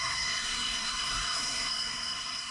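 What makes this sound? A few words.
coop door motor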